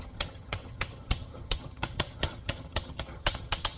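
Chalk writing on a blackboard: a quick, irregular string of sharp taps and clicks as the chalk strikes and strokes the board.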